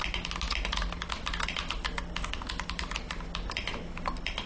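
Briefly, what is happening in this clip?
Fast typing on a Tofu 60 mechanical keyboard with a brass plate, Everglide Dark Jade switches lubed with Krytox 205g0 and filmed, and PBT OEM-profile keycaps.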